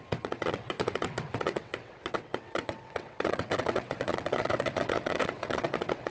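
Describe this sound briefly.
Aerial fireworks firing and bursting in quick succession: a stream of sharp bangs and crackles.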